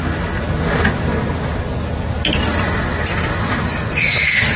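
Small metal fishing-reel parts being handled: a few faint single clicks, then a brief run of light scraping clicks near the end as a pick tool works at the main gear and drag washers.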